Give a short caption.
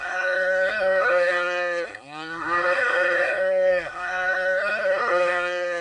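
Cows mooing.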